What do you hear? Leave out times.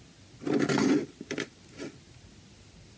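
Plastic CD jewel case being picked up and turned over in the hands: two short scraping rubs and several sharp plastic clicks.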